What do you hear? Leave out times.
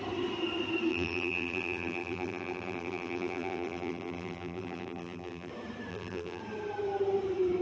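Jubilee line 1996 Tube Stock train running through a tunnel, heard from inside the carriage.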